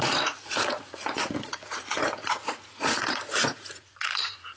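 Clear plastic bag around a cream whipper canister crinkling and rustling in short irregular bursts as the canister and its packaging are handled.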